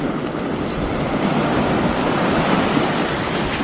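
Small surf waves washing in and out over shallow water and sand at the water's edge, with wind buffeting the microphone.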